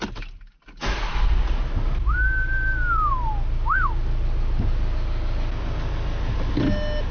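A person whistles a short phrase, one long note that rises, holds and falls, then a quick up-and-down note, over a steady low rumble in a car cabin that starts suddenly about half a second in. A short chime sounds near the end.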